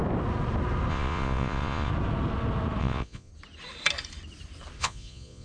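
Motorcycle on the move: engine and wind noise on the microphone, which stops suddenly about two and a half seconds in. After that comes a much quieter outdoor stretch with a thin insect buzz and two sharp clicks about a second apart.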